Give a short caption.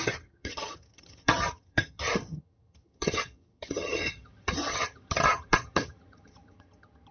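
Cooked moong dal sliding out of a steel pressure cooker into a steel pot.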